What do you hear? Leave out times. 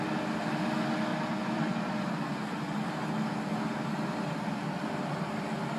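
Kubota SVL75 compact track loader's diesel engine running steadily as the machine pushes and scoops mulch with its bucket. The engine hum gradually gets quieter as the loader works farther off.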